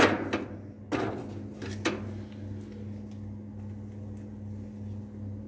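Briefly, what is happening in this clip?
Steady low hum of a biosafety cabinet's blower.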